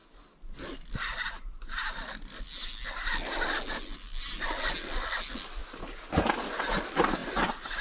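Close rustling and scraping of jacket sleeves and hands handling a spinning rod and its line, starting about half a second in, with small scattered clicks.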